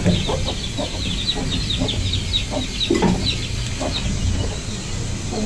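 Chickens clucking, with a steady run of short, high chirps, several a second, over the clucks.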